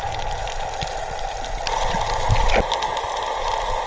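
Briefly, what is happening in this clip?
Muffled underwater noise picked up by a camera in a waterproof housing during a night spearfishing dive, with scattered clicks and knocks.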